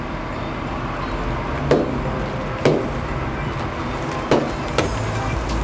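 Road roller's engine running steadily as its steel drum rolls over sealed packets of cereal. The packets burst with four sharp pops: two about two and three seconds in, then two more close together near the end.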